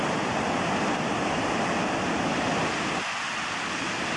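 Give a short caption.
Steady rushing noise of large waterfalls, with gusts of wind on the microphone at times. The sound shifts abruptly several times as the recording cuts from one fall to another.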